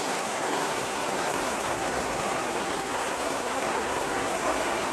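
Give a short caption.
Whitewater river rapids rushing over rocks: a steady rush of water.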